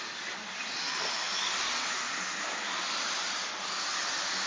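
Electric radio-controlled off-road buggies racing on an indoor dirt track: a steady whine and hiss of motors, gears and tyres.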